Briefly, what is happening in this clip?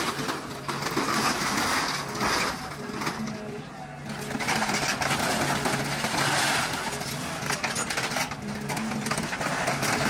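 Excavator engine running steadily while its bucket and hydraulic thumb crush a truck cab and scrap metal.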